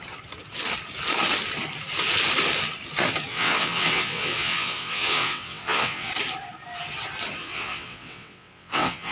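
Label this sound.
palm fronds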